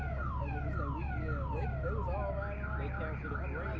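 A car alarm cycling through its tones: a falling wail repeated about twice a second, switching to a fast warble about two and a half seconds in, over a steady low rumble.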